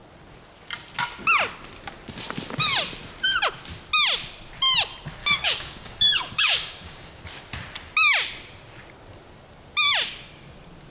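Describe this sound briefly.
Bull elk making cow-like mews.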